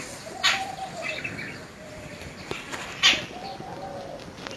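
A bird calling twice, about two and a half seconds apart; each call is a sharp note followed by a short arching whistle.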